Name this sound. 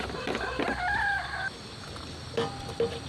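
pouring water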